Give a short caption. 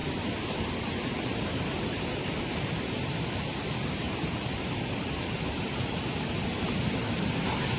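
Flash-flooding hill river rushing over rocks: a steady, dense rush of fast white water.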